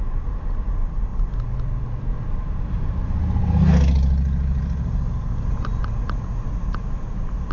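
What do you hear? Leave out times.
Car engine and road rumble while driving: a steady low rumble.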